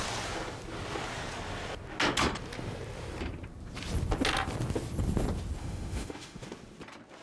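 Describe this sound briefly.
Scattered sharp knocks and thuds in a small room, such as a door and things handled on an office table.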